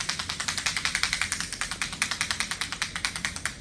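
A handheld sound-tapping tool held against a horse's body, giving a steady rapid train of sharp clicks, about ten a second, used as a sound trigger for the horse.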